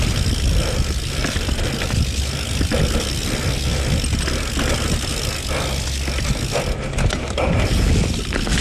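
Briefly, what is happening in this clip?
Mountain bike descending a rough dirt and root trail: tyres rolling over the ground, with the chain and frame rattling and frequent knocks as it hits bumps.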